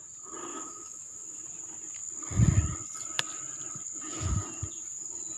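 A steady high insect drone runs throughout. Over it come a few dull low thumps, the loudest about halfway in, as a freshly caught river fish and the hook-removal tool are handled on the dirt bank.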